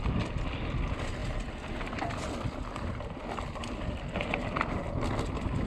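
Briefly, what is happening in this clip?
Trek Remedy 7 mountain bike being ridden on a dirt trail: steady tyre noise and wind on the action camera's microphone, with scattered clicks and rattles from the bike.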